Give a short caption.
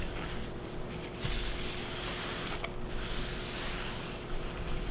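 A person biting and chewing a Big Mac close to the microphone, with wet mouth sounds and small crunches.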